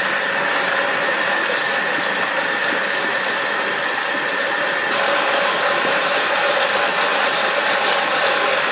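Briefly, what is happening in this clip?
Thermomix TM5's blade motor running at speed 4.5, chopping and mixing a thick muesli of quark, yogurt, oats, apple, pear and walnuts.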